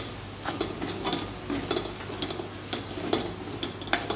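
Metal spoon scraping and knocking against a metal kadai, about two to three strokes a second, as thick masala is stirred to cook the spice powders through.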